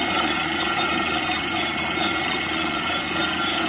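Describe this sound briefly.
Truck-mounted borewell drilling rig running steadily at the wellhead, with water and crushed-rock cuttings blown up out of the borehole and gushing out under the discharge hood in a continuous spray: the bore has struck water.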